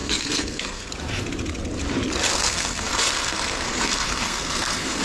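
Dry leaves and twigs crunching and crackling, with one sharp snap just under a second in. The crunching gets louder and hissier from about two and a half seconds in.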